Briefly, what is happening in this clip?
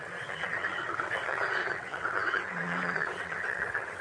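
Countryside ambience: a dense, steady, pulsing chorus of calling animals.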